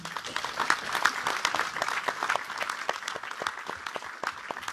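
Audience applauding: a dense clatter of many hands clapping that thins a little toward the end.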